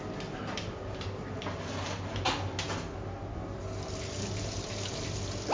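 Battered soft-shell crab deep-frying in a basket of hot oil: a steady bubbling sizzle with scattered pops and crackles, the hiss growing brighter about four seconds in. A brief rising tone comes right at the end.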